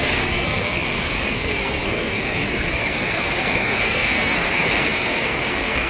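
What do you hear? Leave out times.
Steady wash of surf on a beach, with wind on the microphone.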